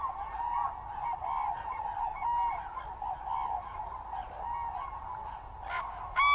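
A flock of common cranes calling: many overlapping bugling calls in chorus. About six seconds in, louder calls begin.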